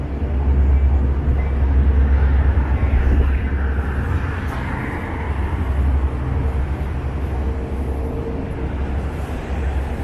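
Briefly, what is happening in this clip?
City street traffic.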